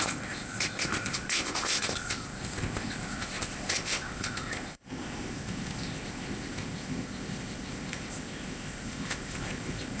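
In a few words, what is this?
bamboo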